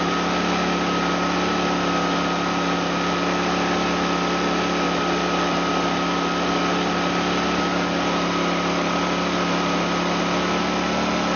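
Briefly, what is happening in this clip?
Fuji Micro 5200i generator's small engine running steadily.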